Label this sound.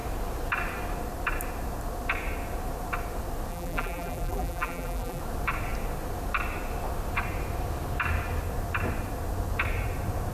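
clock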